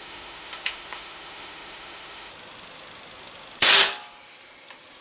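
Umarex HDS68 CO2 pistol fired once about four seconds in: a single sharp, loud pop with a short ringing decay. A couple of faint clicks come before it.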